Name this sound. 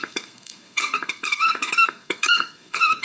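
squeaky toy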